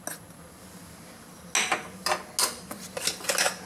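Metal spoon tapping and scraping against a small ceramic bowl while corn flour is tipped out. One click comes just after the start, then a run of clinks and scrapes from about two seconds in as the bowl and spoon are handled and set down on the counter.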